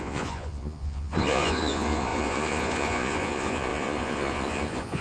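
Electric motors and gearboxes of a battery-powered ride-on toy Jeep running as it drives over grass. It cuts out about half a second in, starts again with a click and a rising whine about one and a half seconds in, then runs steadily until it stops near the end.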